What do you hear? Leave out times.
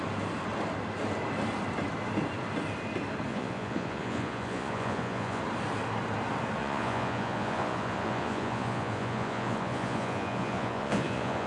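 A long string of loaded autorack freight cars rolling past: a steady rumble of steel wheels on the rails.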